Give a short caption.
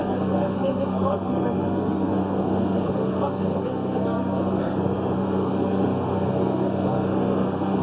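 Engine of a small lake ferry boat running steadily, a constant low drone heard from on board.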